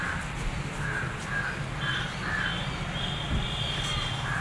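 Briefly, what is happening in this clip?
Crows cawing in short repeated calls that come in a few runs, over a low steady rumble.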